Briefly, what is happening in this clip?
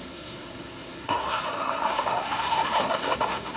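Metal offset spatula scraping whipped cream around the side of a frosted cake.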